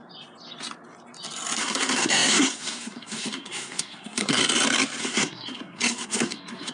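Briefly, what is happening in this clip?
Cardboard mailing box being handled and opened by hand: scraping, rustling and tearing of cardboard and packing tape, with scattered taps and knocks.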